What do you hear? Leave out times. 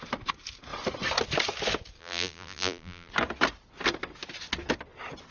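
Plastic trash bags crinkling and loose gear knocking as things are shifted around in a packed car back seat.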